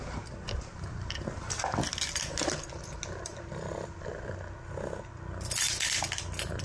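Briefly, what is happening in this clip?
Orange tabby kitten purring steadily while it plays, with scattered bursts of sharp clicks and scratchy rustles.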